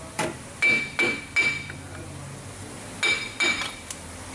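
Ringing metal hammer blows on a rusted-in front wheel hub bearing assembly, knocking it loose: three sharp strikes about a second in and two more a little past three seconds, with fainter knocks before and after.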